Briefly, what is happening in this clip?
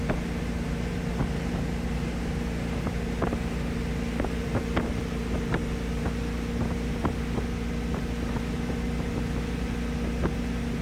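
MasterCraft boat's inboard engine running steadily under way.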